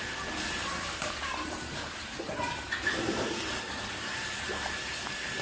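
A pot of beef and vegetable soup at a rolling boil, bubbling, while a metal ladle is stirred and skimmed through the broth. A sharp clink of the ladle against the stainless steel pot comes about half a second in, and a few lighter knocks come near the middle.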